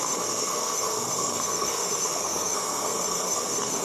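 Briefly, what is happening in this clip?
A steady, even hiss that does not change in level throughout.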